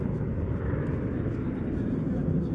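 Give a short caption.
Deep, steady roar of a Tu-160 strategic bomber's four jet engines after a low flyover.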